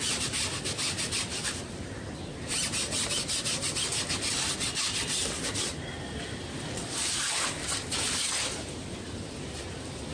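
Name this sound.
rubbing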